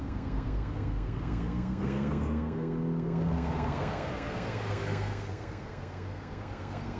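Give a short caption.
Supercar engines accelerating past in street traffic, their pitch rising and falling.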